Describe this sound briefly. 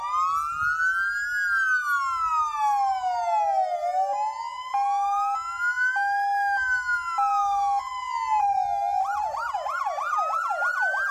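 Sirens of the fire station's parked fire engine and van sounding together as a tribute: several slow rising-and-falling wails overlap throughout.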